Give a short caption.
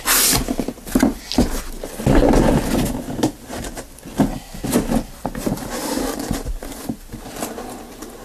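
Cardboard shipping case being opened by hand: flaps tearing and scraping, with scattered knocks and thunks.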